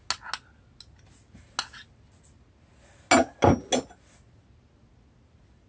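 Metal spoon clinking against a glass salad bowl while thick dressing is spooned onto the salad: a few light clinks in the first two seconds, then a louder cluster of three or four about three and a half seconds in.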